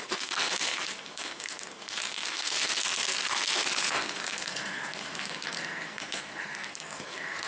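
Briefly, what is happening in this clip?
Unboxing sounds: scissors cutting packing tape and cardboard flaps being handled.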